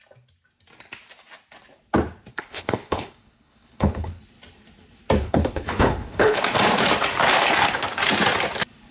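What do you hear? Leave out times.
Ingredient containers handled on a kitchen counter: a few knocks and lid clicks.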